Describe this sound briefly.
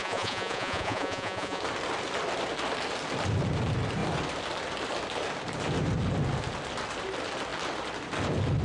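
A rainstorm imitated by a choir.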